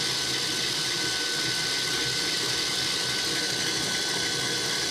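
GE Profile Smart Stand Mixer running at its top speed, 10, its flat beater spinning in an empty stainless steel bowl. The motor and gears make a loud, steady noise with a thin, even whine. The machine sounds really rattly at this speed, enough to rattle the counter.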